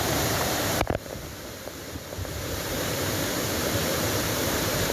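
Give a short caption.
Waterfall plunging into a rock pool.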